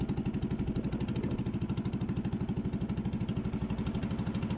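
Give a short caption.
Engine of a small motorboat running steadily underway, with a fast, even beat.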